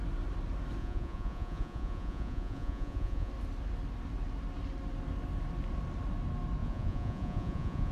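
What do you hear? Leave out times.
The berthed 14,125-ton ferry Lavender's onboard machinery running steadily: a low rumble under a constant hum of several steady tones.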